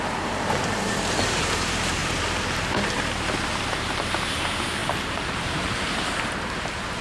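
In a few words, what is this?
car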